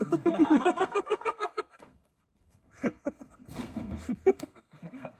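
People laughing: a burst of quick repeated laughter, then after a short pause about two seconds in, more laughter and voices.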